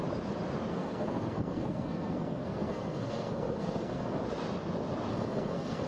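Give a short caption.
Steady low noise of a ship's hull rolling down the slipway on rubber launching air bags, mixed with wind buffeting the microphone.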